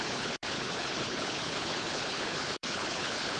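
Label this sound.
river rapid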